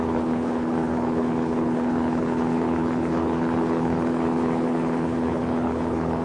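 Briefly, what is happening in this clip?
Airboat engine and propeller running at a steady speed: a constant hum held at one pitch, with a strong low tone.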